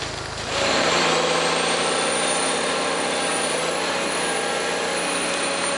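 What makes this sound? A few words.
harvester engine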